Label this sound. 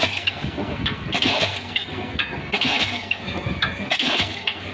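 pile hammer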